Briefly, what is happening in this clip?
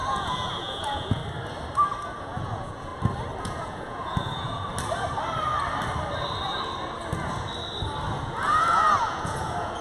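Volleyball rally sounds in a large gym.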